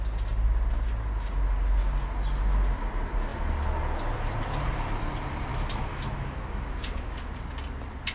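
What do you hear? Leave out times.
Street noise.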